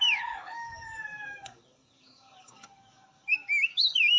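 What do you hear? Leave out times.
Oriental magpie-robin (kacer) singing.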